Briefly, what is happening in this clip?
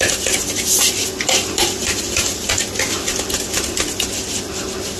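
Gloved hands handling a round aluminium baking pan of risen dough.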